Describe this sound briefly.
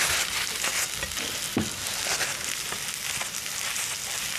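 Steady sizzling of food frying in a pan on a gas burner, with a few light clicks of utensils and dishes.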